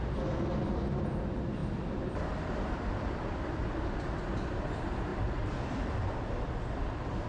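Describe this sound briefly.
Steady low rumble of a car ferry's onboard machinery heard from inside the ship.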